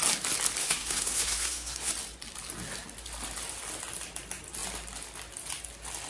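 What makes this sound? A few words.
crinkling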